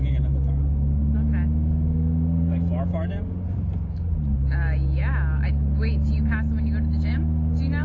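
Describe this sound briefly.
Car engine and road drone heard inside the cabin while driving, a steady low hum.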